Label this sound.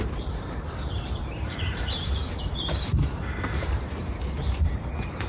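bird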